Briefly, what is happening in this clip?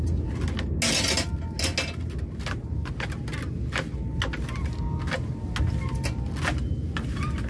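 Drift gill net being hauled into a boat by hand, its weighted line and mesh clattering and jingling in many quick sharp clicks, over a low steady rumble.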